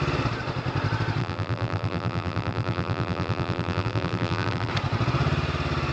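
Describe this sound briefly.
Honda CB500X's parallel-twin engine running under way, steady for most of the stretch.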